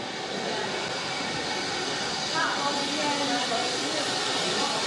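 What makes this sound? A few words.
steam locomotive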